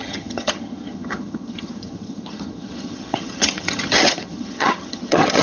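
Plastic packaging being handled: a few short crinkling rustles in the second half, after a quiet stretch with only faint ticks.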